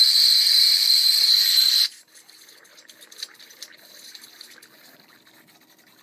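Ultrasonic homogenizer (probe sonicator) running with its tip in liquid: a loud, steady, high-pitched whine with hiss that cuts off suddenly about two seconds in, followed by faint scattered clicks.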